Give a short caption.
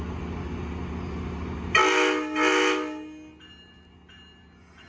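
VRE passenger diesel locomotive approaching, its low engine rumble growing steadily louder.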